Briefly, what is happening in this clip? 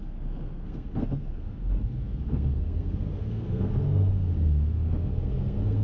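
Acura MDX heard from inside the cabin, pulling away from a stop on a wet road: the engine drone climbs in steps as the car gathers speed, over a steady hiss of tyres on wet pavement.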